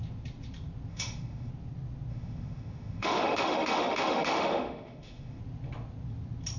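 .22 Walther GSP target pistol fired five times in quick succession, about three shots a second, heard from beside the target. A few fainter single shots come before and after.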